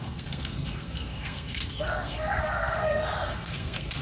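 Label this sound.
rooster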